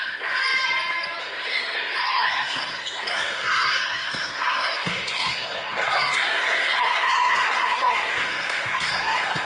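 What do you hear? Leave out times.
Basketball dribbled on a hardwood court during a game, with players' shoes and voices calling out in a large echoing sports hall.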